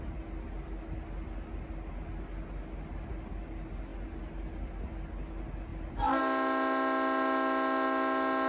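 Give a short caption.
Diesel locomotive running steadily with a low rumble.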